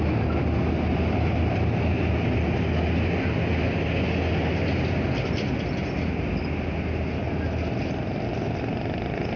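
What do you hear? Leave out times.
Heavy diesel truck hauling a container semi-trailer drives past and away, its low engine drone slowly fading, amid other road traffic.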